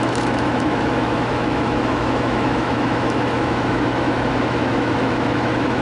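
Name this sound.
hum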